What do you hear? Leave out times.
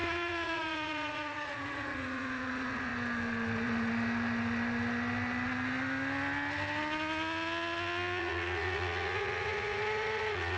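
Onboard sound of a Honda supersport race motorcycle's engine held at high revs on track. The pitch sags as it slows for corners and climbs again as it accelerates.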